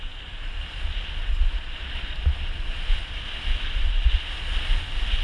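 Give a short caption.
Wind buffeting the microphone of a helmet-mounted camera on a downhill mountain bike rolling down a dirt track, with tyre noise and a steady high hiss.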